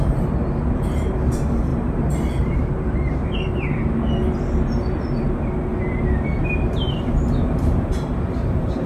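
Birds chirping in short, scattered calls over a steady low outdoor background rumble.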